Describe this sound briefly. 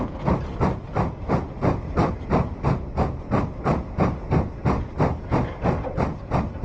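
Frisco 1630, a 2-10-0 Decapod steam locomotive, working hard under a heavy freight load.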